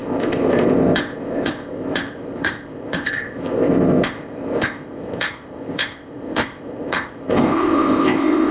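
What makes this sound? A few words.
hammer on anvil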